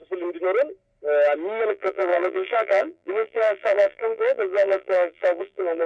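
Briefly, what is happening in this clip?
A person talking in Amharic, with short pauses, in thin, narrow-band sound as if over a telephone line.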